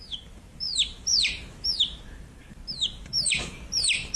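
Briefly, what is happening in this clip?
A chick peeping.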